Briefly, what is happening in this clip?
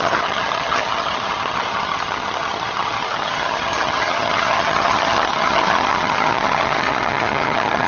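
Volvo BM L70 wheel loader's six-cylinder Cummins diesel engine idling steadily. A single sharp click cuts through it past the two-thirds mark.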